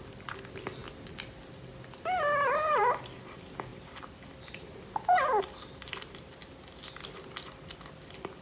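Kitten meowing twice. The first call, about one and a half seconds in, wavers for nearly a second; the second, about four and a half seconds in, is shorter and falls. Faint ticks and chewing sounds from the kitten eating come between the calls.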